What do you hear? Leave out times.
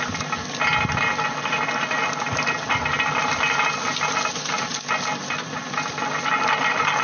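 Belt-driven sugarcane crusher running steadily while cane stalks are fed through its rollers, with the drone of the engine or motor that drives it and occasional cracking clicks from the cane.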